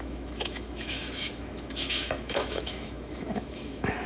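Tarot cards being handled and laid down on a cloth-covered table: soft swishes of card against card and several light taps.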